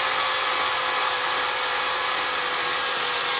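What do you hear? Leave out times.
Sun Joe electric chainsaw cutting into a tree trunk.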